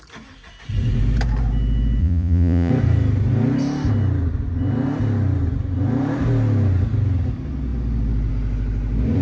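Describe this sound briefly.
Clicks and key rattles under a repeating two-tone warning chime.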